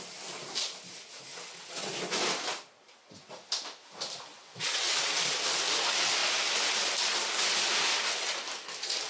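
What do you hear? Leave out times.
Hands rubbing and pressing a large sheet of paper flat against an oil-painted canvas.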